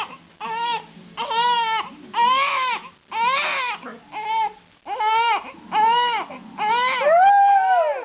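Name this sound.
dog and baby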